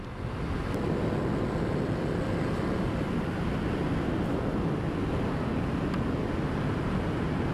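Yamaha XJ6 inline-four motorcycle engine running steadily at a constant cruising speed of around 60 km/h, under heavy wind rush on the rider's onboard microphone.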